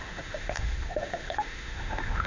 This recording was made with a hydrophone and H2n recorder on the Lower Niagara River, from a canoe not far from the shore off Navy Hall. The river is over a half-kilometer wide at that point and the depth of the river in the recording area probably about twelve meters, the hydrophone being lowered at varying depths. Powered leisure and recreational fishing boats are heard, their swells and the tinkling of a steel canoe anchor dragging over the rock bottom that did not work well in the river’s strong current. The Niagara River’s health has much improved in recent decades over it’s heavily degraded condition and its many fish species are safe to eat to varying degrees.